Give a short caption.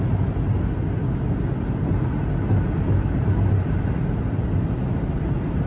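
Steady road noise inside a car's cabin at highway speed: tyres on the pavement and the engine's low drone.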